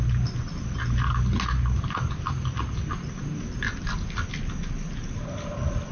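Red fox crunching and chewing food from a dish: a flurry of crisp crunches about half a second in, and a few more about three and a half seconds in. A low steady hum in the background stops about one and a half seconds in.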